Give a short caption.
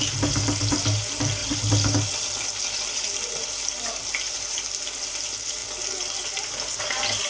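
Pork strips deep-frying in a pot of hot oil: a steady sizzling hiss.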